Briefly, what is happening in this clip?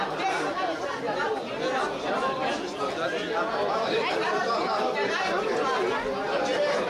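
Chatter of a crowd of guests: many voices talking over one another at once, with no single speaker standing out.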